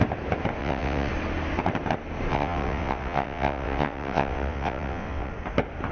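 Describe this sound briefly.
Aerial fireworks going off in a dense, continuous barrage.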